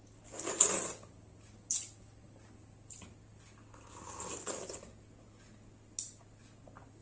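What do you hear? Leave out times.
Eating at a stainless-steel plate and bowl: a few sharp metallic clinks of the dishes, spread out, among softer eating noises.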